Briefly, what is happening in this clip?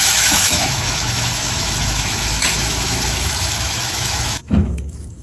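Tomatoes sizzling in hot oil in a wok as a metal spatula stirs them, with a couple of sharp clicks of the spatula on the pan.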